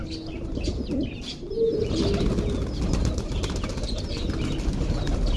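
A flock of pigeons flapping their wings as they take off, flutter and land, with many quick, irregular wing beats and claps.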